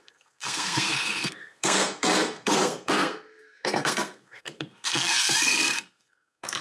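A string of short, separate bursts of workshop tool noise as a sunken screw is worked out of a small hardwood block, with gaps of quiet between them. Near the end a cordless drill starts driving a drywall screw into a board with a steady whine.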